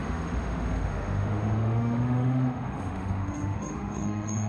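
Road traffic noise: a steady rush with the low hum of a vehicle engine, and a run of short high chirps near the end.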